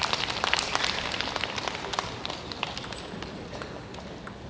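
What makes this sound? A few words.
applause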